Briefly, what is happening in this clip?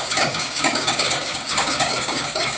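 Eggs being beaten by hand in a glass bowl: a utensil clicking rapidly and continuously against the glass through the wet egg mixture.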